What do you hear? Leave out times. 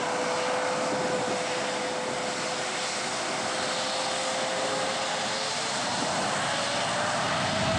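Boeing 787's Rolls-Royce Trent 1000 turbofan engines spooling up for takeoff.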